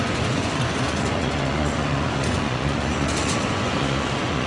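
Steady low hum of a supermarket's refrigerated display case and store air handling, with a few faint light clicks.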